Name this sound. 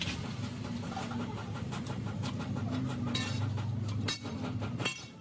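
engine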